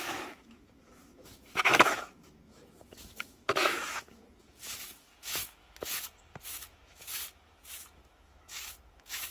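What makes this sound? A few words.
snow shovel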